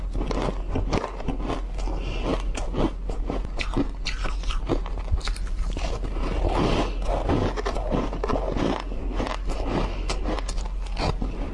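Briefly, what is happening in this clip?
Close-miked biting and chewing of frost-coated ice: a dense run of dry, crisp crunches and crackles.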